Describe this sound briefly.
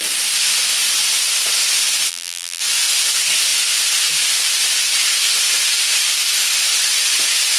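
Grated cauliflower and dry tuna flakes sizzling steadily in oil in a ceramic-coated frying pan while being stirred.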